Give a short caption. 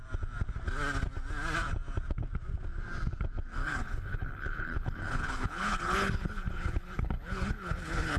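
Yamaha YZ125 two-stroke motocross bike's engine revving hard and dropping back again and again as the rider accelerates, shifts and rolls off around the track, over a constant low rumble.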